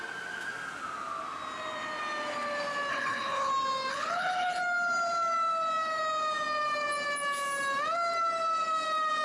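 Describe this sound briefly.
Fire truck responding with its siren wailing, the pitch sweeping up and down.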